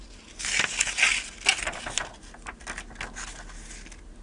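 Sheets of paper handled and cut with scissors. A burst of paper rustling with sharp snips and clicks comes about half a second in, followed by fainter ticks and rustles.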